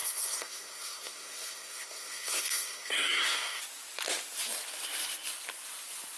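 Silicone swim cap being handled and turned over on a fabric bag: rubbing and rustling with several sharp clicks and snaps, the loudest about four seconds in.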